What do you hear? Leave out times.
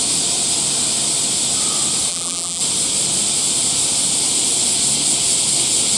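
A steady high hiss of background noise.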